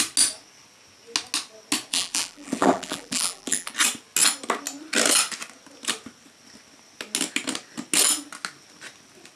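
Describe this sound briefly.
Irregular metal clinks and knocks from a small single-phase induction motor's casing and end cover being handled and taken apart.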